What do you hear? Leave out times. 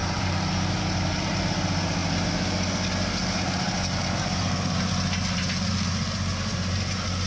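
A tractor's diesel engine drones steadily, heard inside the cab while the grain cart unloads.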